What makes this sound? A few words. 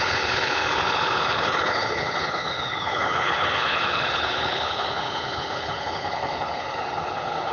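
RC vehicle motor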